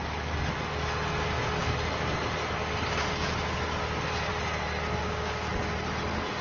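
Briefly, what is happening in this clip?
John Deere 7280R tractor's diesel engine working steadily under load, pulling an eight-furrow Kverneland reversible plough through stubble.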